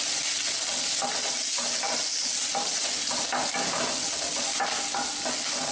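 Ginger, garlic and green chillies sizzling in a little oil in a nonstick kadai, frying until their raw smell goes. A steady hiss runs under repeated scrapes and taps of a wooden spatula stirring them against the pan, about two a second.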